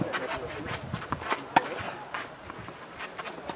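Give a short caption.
Tennis rally on a clay court.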